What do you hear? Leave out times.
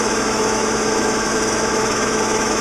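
A home-movie film projector running with a steady mechanical whir and hum.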